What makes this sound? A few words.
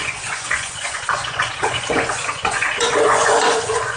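frying pan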